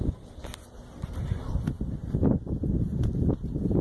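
Wind buffeting a phone's microphone, an uneven low rumble that grows stronger about a second in, with a few knocks from the phone being handled as it is turned.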